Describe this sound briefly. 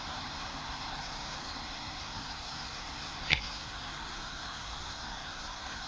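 Steady background hiss and hum with faint high steady tones.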